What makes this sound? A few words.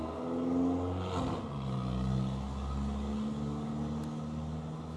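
car engine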